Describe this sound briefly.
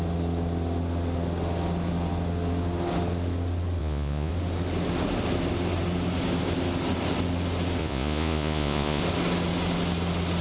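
Super Decathlon's 180 hp Lycoming four-cylinder engine and propeller droning steadily in flight, heard from inside the cabin.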